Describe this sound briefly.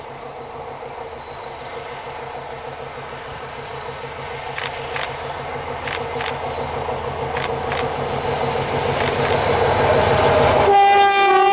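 SM42 diesel locomotive hauling double-deck passenger coaches past: its engine grows louder as it approaches, with a few sharp clicks.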